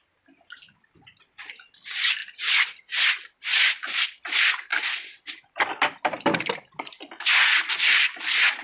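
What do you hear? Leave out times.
Stiff straw broom sweeping muddy water across a wet loft floor.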